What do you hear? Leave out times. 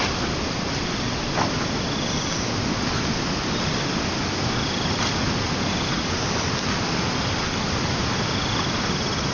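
Loud, steady rushing of a swollen, fast-flowing river running high after a night of heavy rain.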